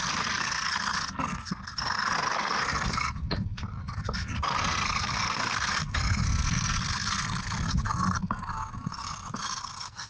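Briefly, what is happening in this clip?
Coloured pencil scratching and scraping on drawing paper in quick back-and-forth shading strokes, sped up by fast-forward, with brief breaks where the pencil lifts.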